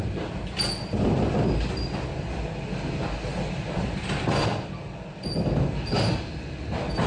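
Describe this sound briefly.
Ride inside an ET2M electric multiple-unit train as it pulls away.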